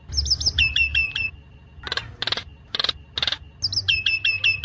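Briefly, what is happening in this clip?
Jalak nias (a myna) singing: a busy run of sharp clicks and short whistled notes that fall in pitch, in repeated phrases, with a few longer, loud notes in between.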